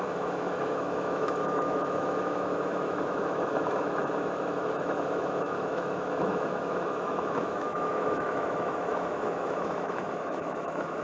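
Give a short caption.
Suzuki Burgman 200 scooter's single-cylinder engine running steadily while riding along a gravel road, with road noise underneath.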